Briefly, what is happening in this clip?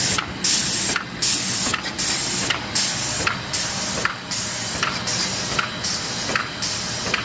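Automatic sheet-feeding board laminating machine running.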